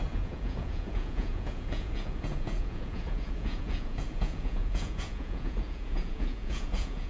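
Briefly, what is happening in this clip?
EH500 electric locomotive hauling a container freight train past.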